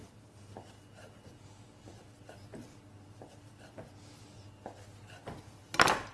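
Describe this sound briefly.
Kitchen knife cutting puff pastry into strips on a wooden board: irregular short knocks as the blade comes down through the dough onto the wood.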